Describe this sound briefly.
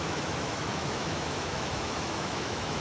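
Waterfall: a steady, unbroken rush of falling water.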